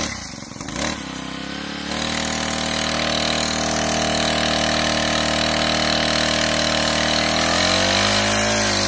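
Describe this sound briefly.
Backpack brush cutter's small engine driving a rotary tiller head through a flexible shaft as the tines dig soil. The engine runs steadily, its pitch wavering up and down in stretches.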